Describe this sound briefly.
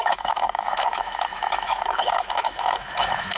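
Skis hissing and scraping over hard-packed groomed snow while skiing downhill, a continuous rough noise full of quick scratchy crackles that drops out briefly a few times.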